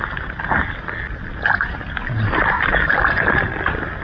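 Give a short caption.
Water splashing and sloshing in irregular bursts as a fishing net is pulled and handled in creek water, with small knocks mixed in.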